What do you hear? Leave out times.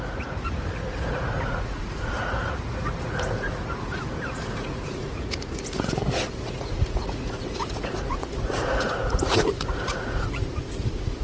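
Papillon puppies whimpering and squeaking in repeated short, high calls.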